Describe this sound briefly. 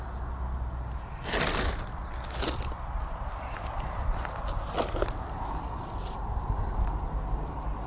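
Hands working loose soil and dry grass while planting a shrub: irregular rustling and scraping as the root ball is set in the hole and earth is pressed down around it, with a few louder rustles.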